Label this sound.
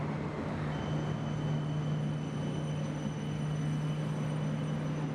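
street traffic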